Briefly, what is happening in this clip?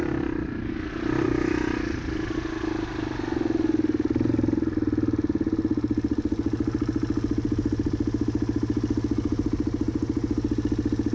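Motorcycle engine running at low speed, heard from on the bike.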